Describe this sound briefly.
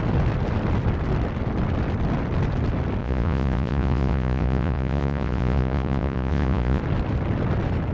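Loud, steady wind rush on the microphone of a motorcycle at road speed, with the 1992 Kawasaki Zephyr 550's air-cooled inline-four engine and road noise running underneath.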